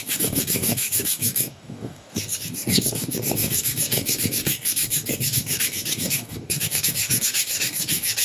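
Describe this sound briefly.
Sandpaper rubbed by hand in quick back-and-forth strokes over the rusted rotor (armature) of a starter motor, scouring off rust and dirt. The rubbing stops briefly a few times.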